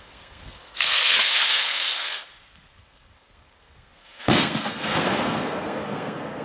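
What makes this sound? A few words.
firework rocket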